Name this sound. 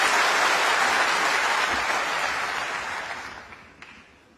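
audience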